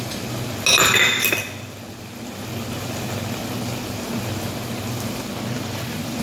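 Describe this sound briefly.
Cooking utensils clinking and knocking against a wok while ground chicken is stir-fried.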